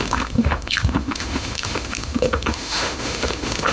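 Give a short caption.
Close-miked chewing and biting of soft, chewy Korean rice cake (tteok) with ice cream: a steady run of small, sticky mouth clicks.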